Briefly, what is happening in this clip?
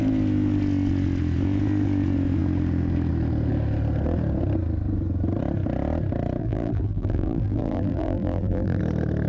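Yamaha TTR230 dirt bike's engine running under way over rough grass.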